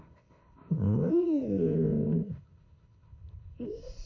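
Alaskan Malamute "talking": one drawn-out, moaning vocalization about a second in, lasting about a second and a half and rising then falling in pitch. A short rising whine follows near the end. This is the breed's attention-seeking vocalizing.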